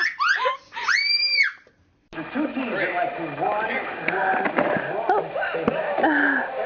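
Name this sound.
baby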